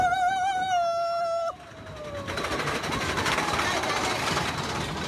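A rider's long held scream, wavering in pitch, cuts off sharply after under two seconds. Then the Big Thunder Mountain Railroad mine-train roller coaster runs on along its track.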